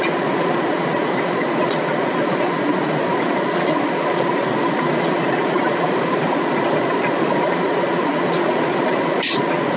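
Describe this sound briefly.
Scattered faint computer mouse clicks over a steady hiss and a thin electrical tone.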